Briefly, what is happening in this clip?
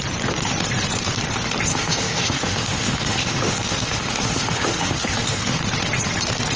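Steady rain with a fire crackling: an even hiss sprinkled with frequent small pops and ticks.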